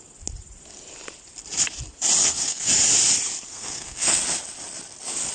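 Rustling and tearing of moss as a gloved hand pulls a mat of it from the forest floor and handles it. The sound comes as several noisy bursts, starting about two seconds in.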